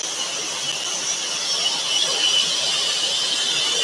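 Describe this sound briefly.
Scroll saw running with its blade cutting through a thin wooden panel: a steady, fairly quiet whir and hiss with a high edge.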